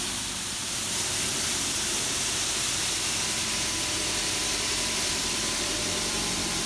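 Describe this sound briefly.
Johnston compact street sweeper running with its gutter brooms down on the pavement: a steady engine drone under a loud hiss.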